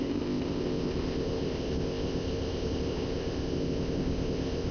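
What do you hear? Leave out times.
KTM 500 EXC dirt bike engine running at speed on a gravel road, its note partly buried under loud, steady wind rumble on the microphone.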